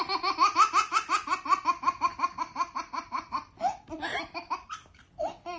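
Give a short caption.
A toddler's belly laugh.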